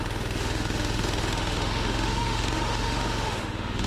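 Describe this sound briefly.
Pit bike engine idling steadily.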